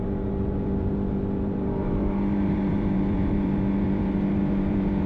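An engine running at a steady speed, a constant hum whose pitch does not change.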